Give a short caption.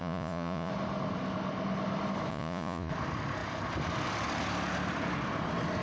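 Scania fire engine's diesel engine running as it pulls out of the station bay and drives off, its revs rising and falling in several waves through the gears.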